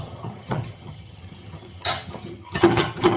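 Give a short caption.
Plastic flush plate of a concealed cistern being handled and pressed into its wall frame.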